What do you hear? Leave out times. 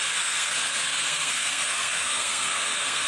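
Chicken sizzling in a hot electric wok, a steady hiss.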